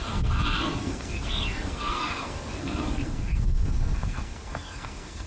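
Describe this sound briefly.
Waterfowl calling from the marsh.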